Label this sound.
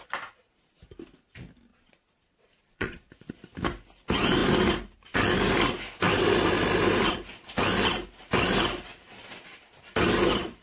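food chopper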